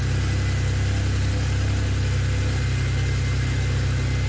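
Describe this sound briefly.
Audi 3.0T supercharged V6 starting.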